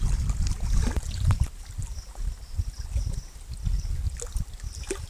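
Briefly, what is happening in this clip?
Gusty wind rumbling on the microphone, rising and falling, with faint water lapping against the rocks and a few small clicks.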